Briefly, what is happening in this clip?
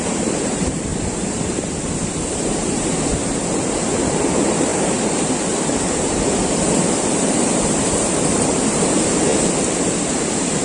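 Sea surf washing over a rocky shore, a steady dense rush with wind rumbling on the microphone.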